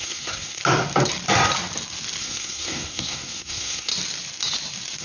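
Fried rice sizzling in an oiled wok while it is stirred and tossed with a spatula, a steady hiss with a few louder scrapes of the spatula against the pan, two close together about a second in.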